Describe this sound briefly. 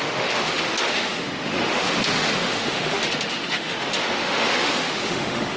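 Sailboat under way in open-ocean swells: water rushing and splashing along the hull, with wind buffeting the microphone.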